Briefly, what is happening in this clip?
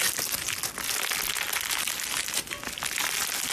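Hands pressing and stretching a fluffy purple slime, with soft crinkling over a low hum.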